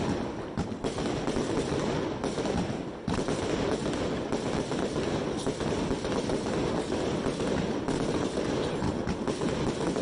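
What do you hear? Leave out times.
Fireworks going off without a break: dense crackling and popping from the aerial bursts.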